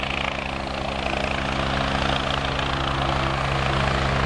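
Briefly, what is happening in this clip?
Westland Wasp helicopter hovering low, its rotor beat and Rolls-Royce Nimbus turboshaft running steadily, with a thin high turbine whine over it.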